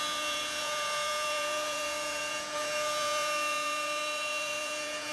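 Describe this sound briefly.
CNC router spindle running with a steady whine while its bit cuts into wood, with a rasping cutting hiss underneath.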